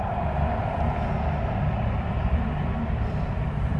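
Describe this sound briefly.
Steady low rumbling noise with a mid-range hiss over it and no distinct events.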